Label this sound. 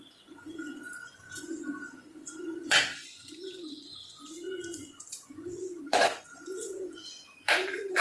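pigeon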